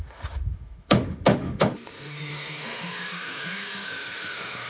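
Three sharp knocks on the sheet-metal body of a military truck's van box, then a corded power tool starts and runs steadily with a high whine that sags slightly in pitch, working on the box's metal skin as it is stripped off.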